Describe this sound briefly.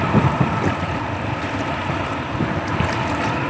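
Engine of the passenger ship KL Laksamana Malahayati droning steadily across the water as the ship moves away.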